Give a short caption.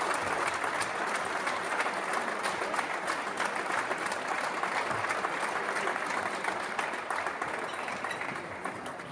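Applause.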